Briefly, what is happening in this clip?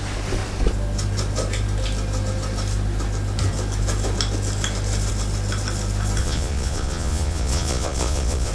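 Rapid, steady tapping and rattling of a mesh sieve as powdered sugar is shaken through it over a tray of apple cake, with a low steady hum underneath.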